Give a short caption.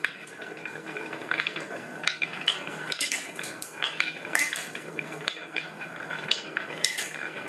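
Marbles rolling down a wooden serpentine slope: a continuous rattle of rapid clicks and clinks as they knock against the curved walls of the wavy wooden channels.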